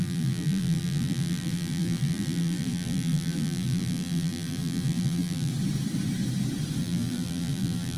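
Steady low rumble of machinery in the cockpit of a parked WP-3D Orion, with a fainter hiss above it and no change in pitch or level.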